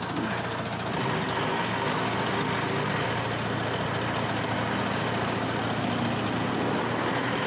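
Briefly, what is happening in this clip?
Engine running at a steady idle.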